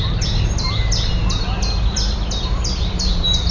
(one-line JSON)
{"title": "Königsheide, Berlin - forest ambience /w woodpecker", "date": "2020-05-17 13:55:00", "description": "I wanted to record the frogs, but suddenly a great spotted woodpecker (Dendrocopos major, Buntspecht) arrived and started working on the wooden pole where the left microphone was attached too. So it goes.\n(Sony PCM D50, DPA 4060)", "latitude": "52.45", "longitude": "13.49", "altitude": "35", "timezone": "Europe/Berlin"}